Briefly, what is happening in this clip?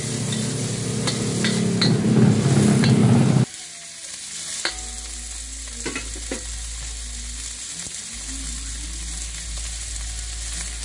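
Pork pieces sizzling in oil and a little water in a steel wok, simmering to soften the meat, with a metal ladle now and then scraping and clicking against the wok.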